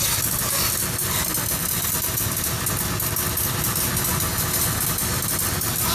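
Pressure washer running steadily: a low motor drone with the hiss of the high-pressure water jet on top.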